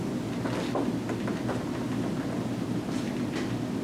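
Meeting-room background noise: a steady low rumble with a few faint ticks and rustles, one tick about a second in.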